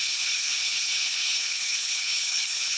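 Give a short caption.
Milling machine spindle running with a steady high whine and hiss while a 3/8-inch end mill plunges into brass.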